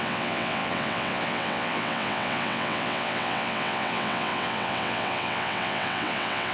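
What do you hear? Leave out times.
Hino three-axle truck's diesel engine running under load as it climbs a steep bend: a loud, steady mechanical noise with a constant low hum beneath it.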